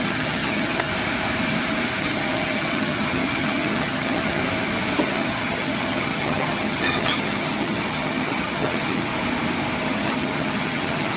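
Steady background din with constant faint hums and no single event standing out.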